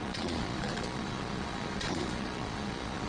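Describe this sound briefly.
Powered sheet-metal striking press, its ram knocking bend lines into a galvanized square-to-round duct transition.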